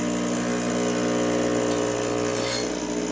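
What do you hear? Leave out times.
Rancilio Silvia espresso machine's vibratory pump running steadily as it fills the empty boiler.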